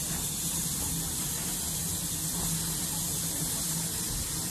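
Saddle-tank steam locomotive running along the line, heard from its footplate: a steady hiss of steam over an even low running rumble.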